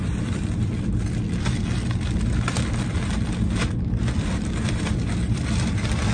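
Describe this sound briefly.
Clear plastic poly bag crinkling and rustling as it is handled and pulled open, with many sharp crackles, over a steady low hum.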